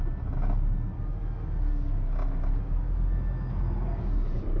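Concrete mixer truck's diesel engine running at low speed, heard from inside the cab as a steady low rumble.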